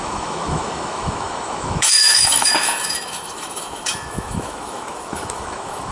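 Disc golf putt hitting the chains of a steel chain basket: a sudden jangle of rattling, ringing chains about two seconds in that fades over a second or so, the sound of the putt being caught for par.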